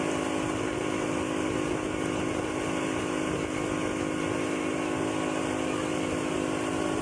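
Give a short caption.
Motorboat engine running steadily at towing speed, its pitch dipping slightly and recovering a few times, over a steady rush of churning water.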